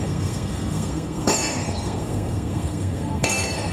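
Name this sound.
metal clank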